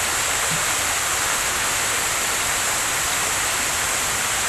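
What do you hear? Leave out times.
Steady outdoor ambient hiss, an even rushing noise without any pitch.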